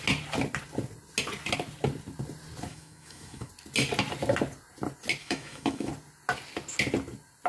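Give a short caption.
Metal fork and spoon knocking and scraping against a bowl as seasoned green banana pieces are stirred and tossed. The clicks and knocks are irregular.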